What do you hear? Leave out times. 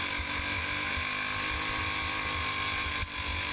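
Go-kart engine running hard, heard from onboard the kart, its pitch rising and falling gently as the driver lifts off and gets back on the throttle through the corners.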